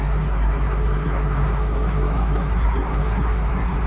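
Isuzu FTR truck's diesel engine running steadily at cruise with road noise, heard from inside the cab as a constant low rumble and hum.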